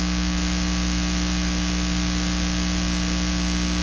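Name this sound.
mains hum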